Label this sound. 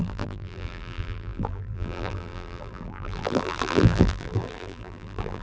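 fish splashing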